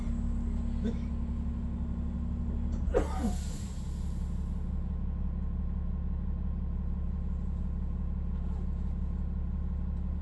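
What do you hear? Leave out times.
Inside a New Flyer XDE40 diesel-electric hybrid bus: the Cummins L9 straight-six diesel runs loud while the HybriDrive electric drive whines, rising in pitch as the bus pulls away and falling as it slows.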